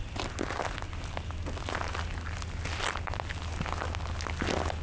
Sound effects > Human sounds and actions
GRAVEL WALK 02
Some steps on small gravel / dust road at night. low level ambient sounds also discernible. Unprocessed sound made with Zoom recorder